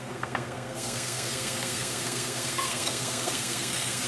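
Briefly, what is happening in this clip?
Chopped onion and garlic sizzling in oil in a frying pan as they are stirred, over a low hum. After a brief break, diced tomatoes frying with a steady sizzle, with sharp clicks and taps of the spatula against the pan.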